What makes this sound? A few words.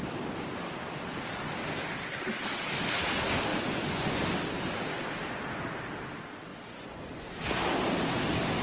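ocean waves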